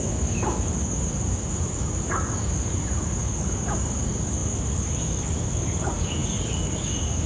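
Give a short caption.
Steady high-pitched insect chorus.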